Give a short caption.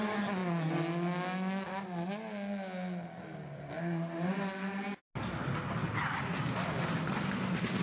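Rally car engines at full throttle passing by. The first engine climbs and dips in pitch through quick gear changes and fades as it moves away.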